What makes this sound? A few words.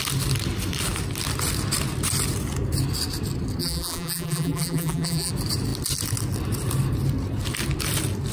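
chip bag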